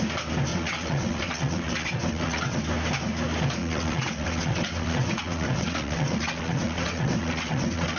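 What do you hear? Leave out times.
A 26 HP Ittefaq stationary diesel engine running steadily, driving flat belts and pulleys. It makes a dense, rain-like clatter of fast knocks over a low hum.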